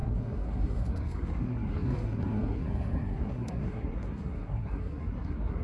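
Low, steady rumble of car engines idling.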